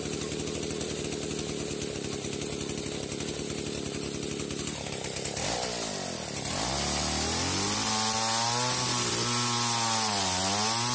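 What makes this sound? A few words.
chainsaw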